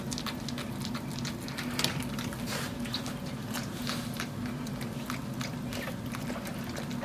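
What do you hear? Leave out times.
Miniature schnauzer tending her newborn puppies: soft wet licking and smacking clicks.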